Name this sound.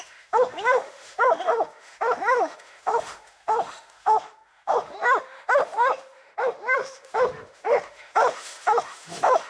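dog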